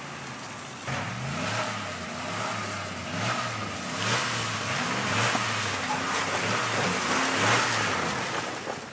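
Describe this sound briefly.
Ford Raptor pickup's V8 revving up and down over and over as its chained tyres spin and throw snow, with a loud hiss of spraying snow: the truck is trying to power out of deep snow where it had got stuck.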